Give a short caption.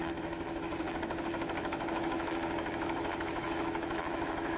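Bell 206-series turbine helicopter flying low and close, its steady turbine whine over a rapid, even beat from the rotor blades.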